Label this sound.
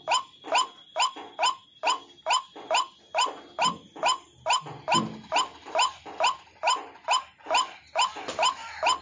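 waterhen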